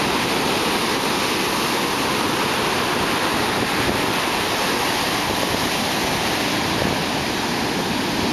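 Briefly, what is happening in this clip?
Heavy ocean surf breaking and washing up the shore: a steady, dense rush of white water with no distinct separate crashes.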